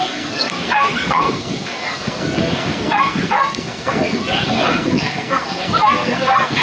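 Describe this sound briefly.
A dog barking repeatedly in short, sharp barks, scattered through the whole stretch.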